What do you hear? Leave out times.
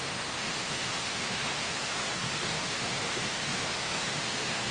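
Waterfall pouring into a rock plunge pool.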